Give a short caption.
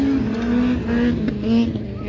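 Race car engines on a dirt track revving hard, their pitch climbing and dropping again and again as the cars accelerate and lift off through the corners.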